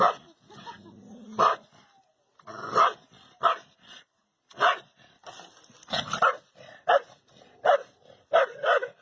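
A dog barking: over a dozen short, sharp barks at irregular intervals, some closely paired, with brief pauses between them.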